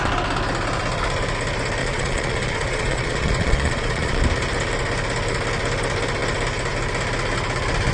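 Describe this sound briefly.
Engine of an onion planter machine running steadily.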